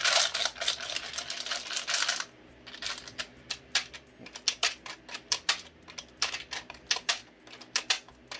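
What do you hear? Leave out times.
Caldwell rotary mag charger being worked by hand on a 10/22 rotary magazine: rapid, uneven plastic clicking with loose .22 LR cartridges rattling in its hopper, coming in several denser bursts. The charger keeps skipping and side-feeding rounds, shooting shells out the side rather than loading them.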